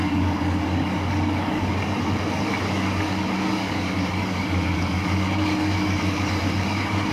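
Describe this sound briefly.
Diesel engines of Komatsu PC200 hydraulic excavators running steadily while digging, a constant low drone.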